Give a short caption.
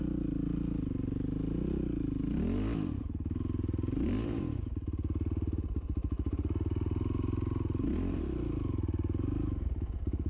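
Honda CRF450R's single-cylinder four-stroke engine working hard up a rocky climb, its revs rising and falling again and again as the throttle is worked. The bike clatters over the rocks.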